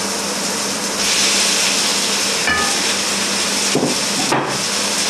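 Chicken strips sizzling as they fry in a hot wok of coconut oil and onions, the sizzle getting louder about a second in as the chicken goes into the pan. A sharp click with a short ring about halfway through, then two knocks of the wooden spoon against the wok near the end.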